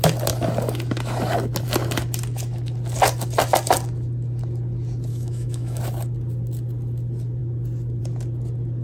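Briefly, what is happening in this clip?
Handling snack packaging: the foil lid of a Mini Chips Ahoy cup gives a few sharp crackles.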